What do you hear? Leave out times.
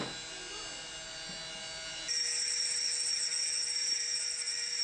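Lathe with a milling cutter running, a steady high-pitched motor whine and hum while milling the porthole windows.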